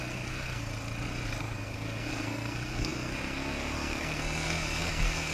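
Quad bike (ATV) engine running steadily as it climbs, its pitch rising a little about two-thirds of the way through.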